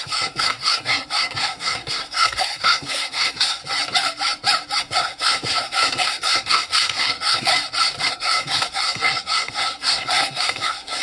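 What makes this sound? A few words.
hacksaw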